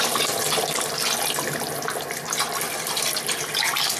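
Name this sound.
water pouring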